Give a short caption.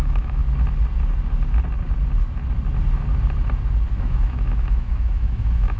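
Polaris RZR side-by-side's engine running steadily while it drives over a rough dirt trail.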